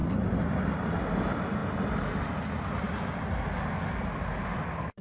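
Four jet engines of a UPS Boeing 747 freighter running at high power as it rolls along the runway: a steady, loud rush over a low rumble. The sound cuts off suddenly near the end.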